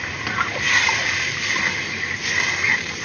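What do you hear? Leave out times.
A spoon stirring the watery chickpea masala in an aluminium pressure-cooker pot, the liquid sloshing and splashing in swishes.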